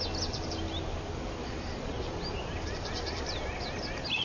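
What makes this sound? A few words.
turkey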